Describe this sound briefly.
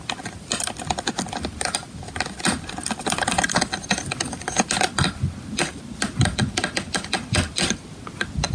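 Plastic toy toothbrush scrubbing against a Baby Alive doll's hard plastic mouth.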